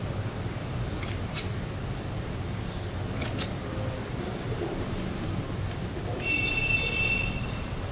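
Rusty spring-type sewing thread snips worked in the hand, their steel blades giving two pairs of sharp metallic clicks about two seconds apart. A brief high-pitched call about a second long comes near the end, over a steady low background hum.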